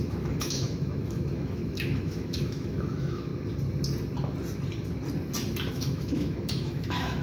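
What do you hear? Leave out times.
Chewing and lip-smacking of people eating fufu and banga soup by hand: many short wet clicks scattered over a steady low hum.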